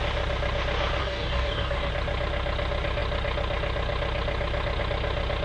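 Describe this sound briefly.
All-terrain vehicle's engine idling steadily.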